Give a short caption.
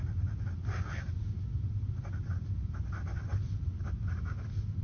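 Nib of a Pilot Vanishing Point retractable fountain pen scratching across lined paper in short, irregular strokes as cursive is written, over a steady low hum.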